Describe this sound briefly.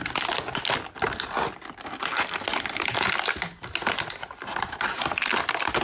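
Thin clear plastic bag crinkling and rustling in the hands as an action figure is worked out of it: a run of dense, irregular crinkles with a couple of brief lulls.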